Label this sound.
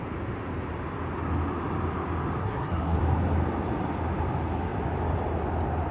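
urban ambience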